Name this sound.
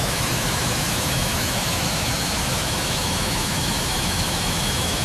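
jet aircraft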